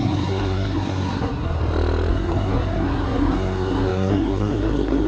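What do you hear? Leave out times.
Rapidity GY6 150cc single-cylinder four-stroke quad engine running steadily under way. Its pitch steps up and down several times as the throttle is opened and eased off.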